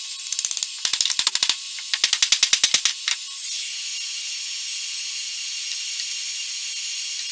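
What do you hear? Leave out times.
Handheld electric heat gun blowing steadily, a high hiss with a thin steady whine from its fan, used to soften old glue in a chair joint.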